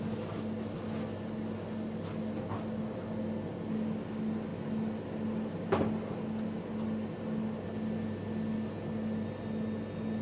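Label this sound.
3D printer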